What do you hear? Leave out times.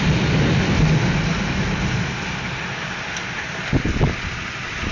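Torrential cloudburst rain pouring down, a dense steady hiss.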